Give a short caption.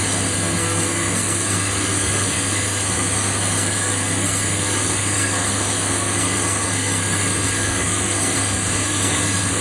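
4-inch belt sander, driven by an 8-inch 1 hp bench grinder, running steadily while the dust extractor draws air.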